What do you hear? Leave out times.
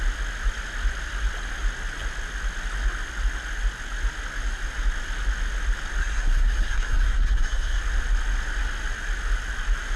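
Steady rush of a fast-flowing river, with a strong low rumble underneath.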